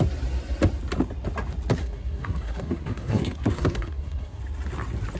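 Shoes being handled and sorted in a store bin or cart: a string of knocks, thuds and clatters as they are picked up and set down, over a steady low rumble.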